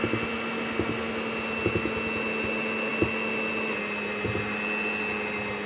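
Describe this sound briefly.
Electric hand mixer running steadily, its twin beaters whisking cake batter in a bowl.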